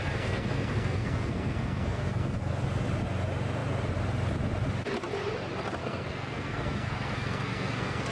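Miniature ride-on train running along its track: a steady rumble with a low drone under it that drops away about halfway through.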